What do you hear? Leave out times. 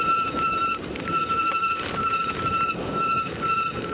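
Vehicle ride noise: continuous rumbling and rushing noise with scattered knocks, over a steady high whine that drops out now and then.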